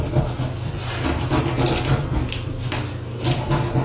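Hands rubbing and pressing down the plastic backing of a rub-on décor transfer sheet to smooth out an air bubble: faint rustling with a few light crinkles and clicks, over a steady low hum.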